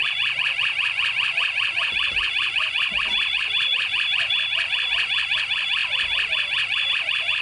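Wireless strobe siren sounding its alarm, a loud, fast-repeating rising warble set off by the triggered smoke detector, with a high intermittent beep running over it.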